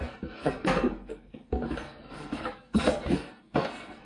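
Mud flaps and their cardboard box being handled and rummaged through: an irregular run of knocks, taps and rustles, with about five sharper knocks spread through it.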